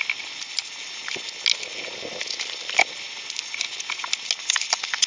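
Scattered small metallic clicks and light taps as a steel wrist-pin circlip is worked by hand into its groove in the piston of a Rotax 493 twin two-stroke.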